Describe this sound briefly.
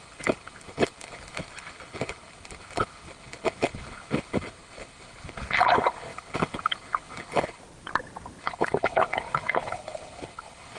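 Sea water sloshing and gurgling against a camera held at and just under the surface while snorkeling.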